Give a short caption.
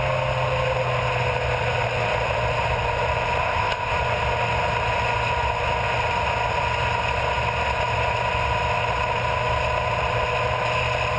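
Honda CBR1000RR Fireblade's inline-four engine at steady cruising revs, with wind and road noise.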